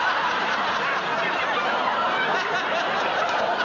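Studio audience laughing in one long, steady wave.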